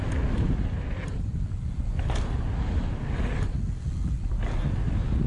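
Mountain bike descending a dirt trail: a steady rumble of tyres and wind buffeting the camera microphone, broken by several sharp clicks and rattles from the bike jolting over bumps.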